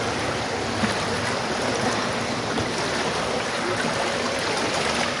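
Stream water flowing steadily over rocks, a continuous rushing.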